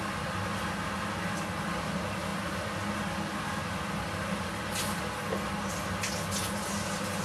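A steady low mechanical hum, with a few faint light ticks in the second half.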